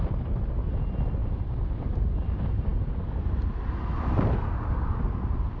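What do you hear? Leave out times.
Wind buffeting the microphone of a camera riding along on a moving bicycle: a steady, loud low rumble.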